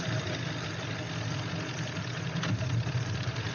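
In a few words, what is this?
outboard motor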